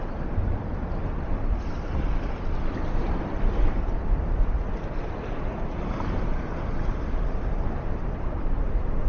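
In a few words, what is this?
ambient noise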